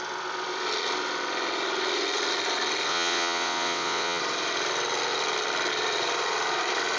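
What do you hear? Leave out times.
A bowl gouge cuts a very dry elm bowl spinning on a wood lathe, a loud scraping hiss of shavings in four long passes with short pauses between them.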